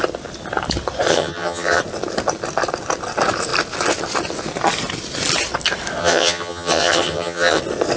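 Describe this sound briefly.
Close-miked mouth sounds of a person chewing soft, sauced rice noodle rolls.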